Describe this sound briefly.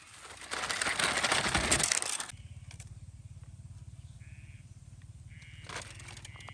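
Toy radio-controlled off-road truck pushing through dry grass and brush.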